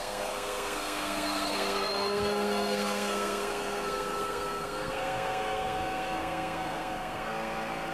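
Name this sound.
RC airplane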